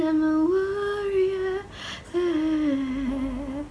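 A woman singing unaccompanied, holding two long notes with a short breath between them about two seconds in; the second note sinks slowly in pitch.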